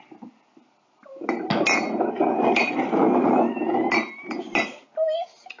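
Ceramic coffee mugs shuffled around a tabletop: a scraping rumble that lasts about three and a half seconds, with about five sharp clinks as the mugs knock together.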